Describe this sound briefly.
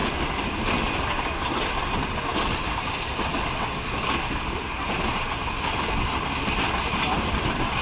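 Passenger train running along the track, heard from aboard a carriage: a steady rush and rumble of wheels on the rails.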